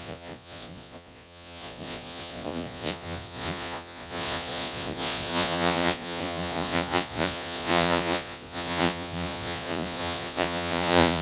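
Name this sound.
packing material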